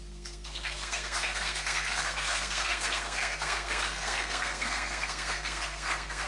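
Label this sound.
audience applause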